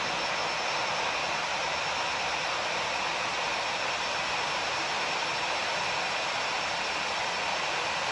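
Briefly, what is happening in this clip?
Airbus A320's twin jet engines running at taxi power: a steady rushing hum with a faint high whine.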